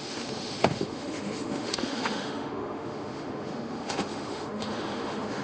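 Paper and leather handling: service booklets pulled out of a leather document wallet and their pages turned, giving several short, sharp rustles and clicks over a steady background hum.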